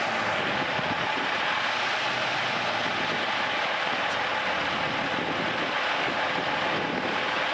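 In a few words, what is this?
diesel engine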